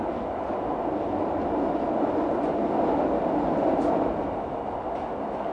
Soundscapes > Urban
Tricity Train Ride
Old recording, made probably with phone, during one of my 2015's ride by Tricity Fast Train. This particular recording has a very loud and clear "next stop" announcements sounds. There are also two cuts here, can you spot those? Translated announcements: #0:12 Next station: Gdynia, Redłowo #1:07 Station: Gdynia, Redłowo #1:43 "Individual door opening has been activated, please use buttons to open."
ride, announcement, train, tricity